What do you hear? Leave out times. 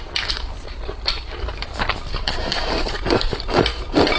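Close-miked eating: chewing and biting mouthfuls of rice and braised pork trotter, with wooden chopsticks clicking and scraping against a ceramic bowl. Many short clicks follow one another without pause.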